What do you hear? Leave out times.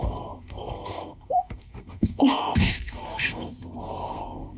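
Fast, muffled breathing in and out through a rubber gas mask, an even run of breaths. A few sharp clicks and knocks from handling break in.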